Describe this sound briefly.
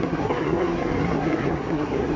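Jet engines on an airport ramp: a regional jet taxiing past with a steady engine whine.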